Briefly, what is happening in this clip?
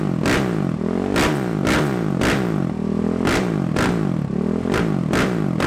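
Freshly rebuilt Suzuki RM-Z450 four-stroke single-cylinder engine running through an FMF PowerCore 4 muffler. It idles steadily.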